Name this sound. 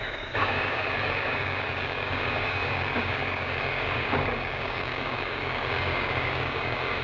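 alarm clock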